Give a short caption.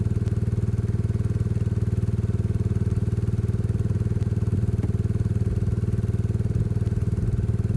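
1975 Case 224 garden tractor engine running at a steady speed, driving the hydraulic pump of a homemade log splitter.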